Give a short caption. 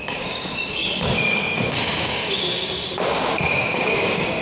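Badminton doubles rally.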